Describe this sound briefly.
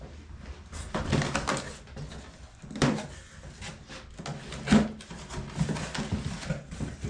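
Hands unpacking a cardboard box of heater parts: cardboard flaps and plastic wrapping rustling.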